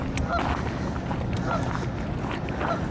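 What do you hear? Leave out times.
Geese honking across a pond.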